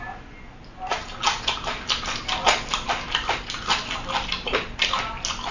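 Close-miked eating sounds: a person chewing food from a chicken soup, a quick, irregular run of wet mouth clicks and smacks that starts about a second in.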